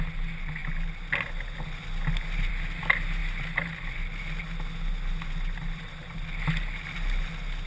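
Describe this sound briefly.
Airflow rushing over a camera mounted on a hang glider in flight.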